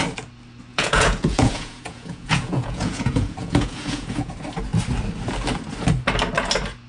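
Cardboard shipping box being opened by hand: packing tape slit with scissors and pulled loose, and the cardboard flaps scraped and folded back. The result is an uneven run of scratchy rustles and knocks, loudest about one to one and a half seconds in.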